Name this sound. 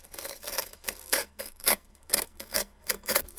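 utility knife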